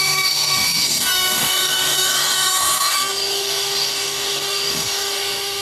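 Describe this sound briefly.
Ryobi 18V cordless trim router running with a steady high whine as it trims the overhanging plywood gussets flush with the wooden rudder frame.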